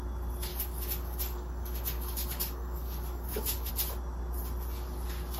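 Paint being applied to a wooden kitchen cabinet: soft, irregular scratchy strokes. A steady low hum runs underneath.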